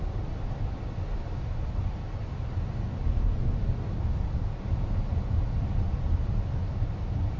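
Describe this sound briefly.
Road and tyre noise inside the cabin of a Chrysler Pacifica Hybrid minivan driving along a road.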